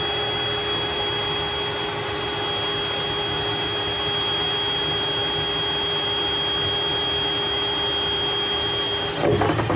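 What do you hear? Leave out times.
Cordless DeWalt drill running at a steady speed, boring a pilot hole through the sled's base plate with an even, unchanging whine.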